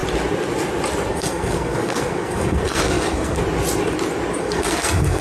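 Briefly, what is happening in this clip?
Plastic grocery packets and small cardboard boxes being handled, crinkling and set down on a concrete floor.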